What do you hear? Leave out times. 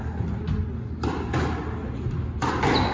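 Squash rally.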